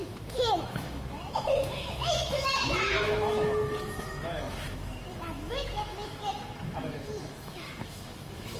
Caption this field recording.
It was Sunday morning during the Corona time. Kids were playing carefree in their universes. Parents were sitting next by chatting among themselves. Recorded with Zoom H2n.